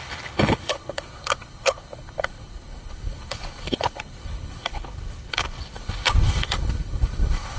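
Handling noise of a camera with a long telephoto lens: sharp clicks and knocks as it is gripped and its screen is tilted out, the loudest about one and two seconds in and a pair just after six seconds, with clothing and gear rustling from about six seconds on.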